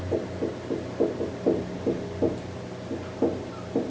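Marker writing on a whiteboard: a quick run of short strokes, about three a second, over a steady low hum.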